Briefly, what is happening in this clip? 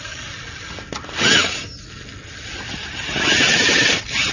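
Electric motor and geared drivetrain of an RC crawler truck whining in many short stop-start bursts as it is throttled in spurts to crawl over logs and branches.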